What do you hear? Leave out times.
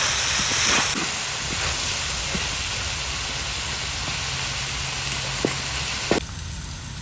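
Chopped mushrooms and vegetables frying in a black metal wok, stirred with a flat wooden spatula.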